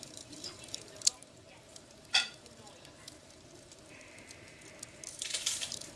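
Wood logs burning in a glass-fronted fireplace, crackling with scattered small pops. Two sharp, louder pops come about one and two seconds in. Near the end there is a short burst of hissing.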